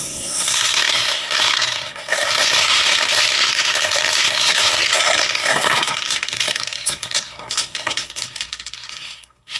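Dozens of small plastic balls pouring out of a plastic bottle onto a hard tabletop: a dense rattling clatter as they hit and roll. Near the end it thins to scattered single clicks as the last balls bounce and settle.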